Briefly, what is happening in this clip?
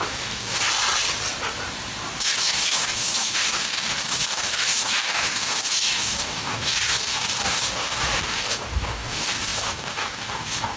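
Rottweilers playing right by the microphone.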